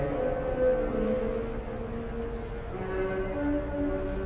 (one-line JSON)
{"title": "Alexanderplatz, Tunnel under s-bahn track - Tunnel under s-bahn track", "date": "2010-02-02 13:07:00", "description": "(Pipes, someone playing something, binaurals)", "latitude": "52.52", "longitude": "13.41", "altitude": "41", "timezone": "Europe/Berlin"}